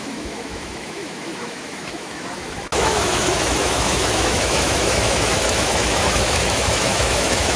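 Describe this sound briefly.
Water rushing in a mountain stream, a steady roar of flowing water.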